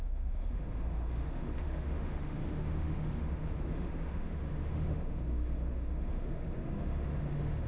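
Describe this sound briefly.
Onboard a Volvo B7RLE bus.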